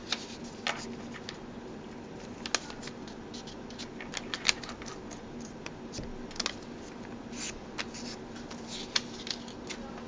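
Origami paper being folded and creased by hand: scattered crisp rustles and sharp little clicks as the sheet is handled and pressed flat, over a faint low steady hum.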